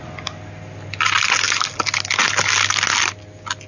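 Plastic biscuit packet crinkling as a hand picks it up and handles it, for about two seconds starting a second in, with a few faint ticks near the end.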